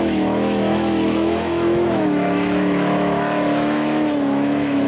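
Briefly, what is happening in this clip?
Ford XF Falcon's 351 V8 held at high revs in a burnout, the rear tyres spinning and squealing as it circles. The revs waver throughout.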